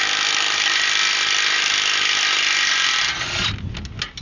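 Cordless 20V DeWalt impact wrench runs steadily for about three seconds, spinning out a 21 mm brake caliper bolt. It then stops, followed by a few sharp clicks and knocks.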